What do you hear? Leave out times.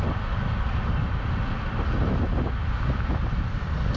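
Wind buffeting a GoPro action camera's microphone while cycling, with road traffic passing.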